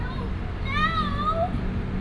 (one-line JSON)
{"title": "信義公園, Banqiao Dist., New Taipei City - walking in the Park", "date": "2017-04-30 16:39:00", "description": "walking in the Park, Traffic sound, Child, sound of the birds", "latitude": "25.00", "longitude": "121.46", "altitude": "22", "timezone": "Asia/Taipei"}